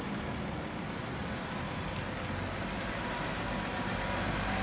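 Chevrolet Silverado 1500's 3.0-litre Duramax inline-six turbo-diesel running at low speed as the truck backs up, a steady low hum that grows slightly louder as it comes closer.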